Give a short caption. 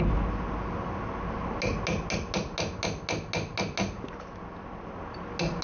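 Small hammer tapping on a bolt threaded into a VW bus rear axle end, trying to drive a new bearing into place in the reduction gear box.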